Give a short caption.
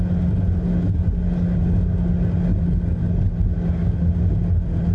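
Road and engine noise inside a moving car's cabin.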